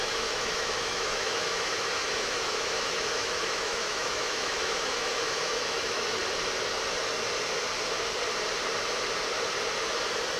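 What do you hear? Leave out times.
Steady, loud rush of strong blown air, with a long T-shirt flapping in the air stream.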